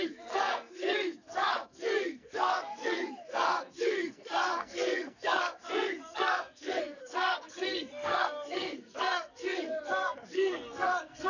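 A small group of men chanting "team" together in a loud, steady rhythm, about two shouts a second, turning ragged near the end.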